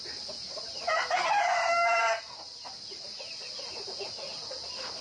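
A rooster crowing once, about half a second in, a single held call lasting about a second and a half that cuts off abruptly.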